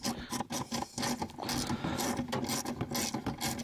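Hand ratchet clicking in rapid, irregular back-and-forth strokes as a screw is backed out of a metal fuel pump access cover.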